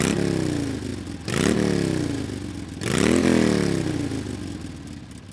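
Motorcycle engine revved three times. Each blip climbs quickly in pitch and then winds down slowly, and the last one fades away near the end.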